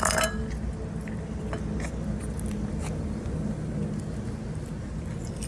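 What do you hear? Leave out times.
Ceramic plate and the metal spoon lying on it clinking as cats eat from it.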